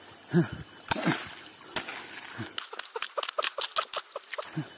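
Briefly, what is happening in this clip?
Hoe blade chopping and scraping wet mud and stones in a shallow irrigation channel, with water sloshing and trickling as the channel is opened.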